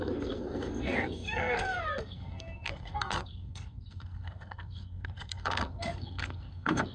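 Small plastic clicks and rattles as the metal body clips are pulled and the hard plastic body is lifted off a small RC crawler's chassis: a few sharp clicks, the loudest near the end.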